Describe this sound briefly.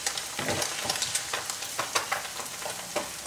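Extra-firm tofu sizzling steadily in hot oil in a stainless steel frying pan.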